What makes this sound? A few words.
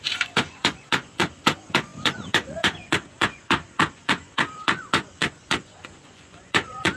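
air filter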